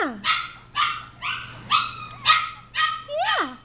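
Small Goldendoodle puppies yapping over and over, about two short barks a second, a few drawn out into a rising-then-falling yelp.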